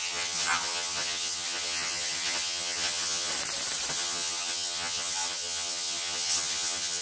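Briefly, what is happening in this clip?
Sliced onions and curry leaves sizzling steadily in hot oil in a nonstick kadai, with a spatula stirring them.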